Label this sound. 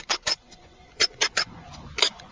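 hand tools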